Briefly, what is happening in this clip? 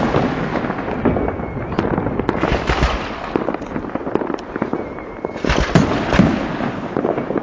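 Fireworks display.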